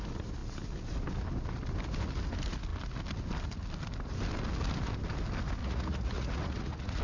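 Gale-force wind blowing hard across the microphone, a heavy low rumble, with the tent's fabric flapping and rattling in the gusts as the door is held open.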